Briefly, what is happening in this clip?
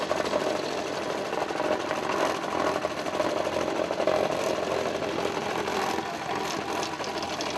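A continuous loud mechanical rattle, steady throughout, with people's voices mixed in.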